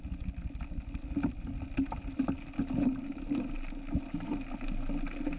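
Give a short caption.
Water swirling and gurgling around an underwater camera housing as a spearfisher swims, with small knocks and rubs against the gear.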